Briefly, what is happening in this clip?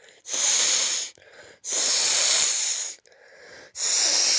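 A person's wheezing, hissy bursts of breath, about a dozen of them, the later ones longer.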